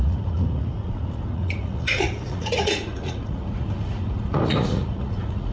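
Kitchen utensils clinking and knocking against cookware, a few separate knocks with the loudest nearly four and a half seconds in, over a low steady hum, as olives are added to a tuna stew.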